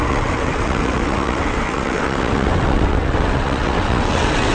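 Steady wind rush over the camera's microphone from a bicycle rolling fast down a paved road, with tyre noise on the asphalt.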